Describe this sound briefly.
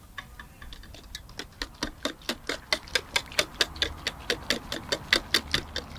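Wire whisk beating batter in a white enamel bowl: a fast, rhythmic run of clinks against the bowl, in two long bouts with a short pause between, the last strokes loudest.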